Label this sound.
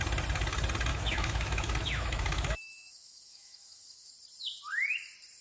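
tractor engine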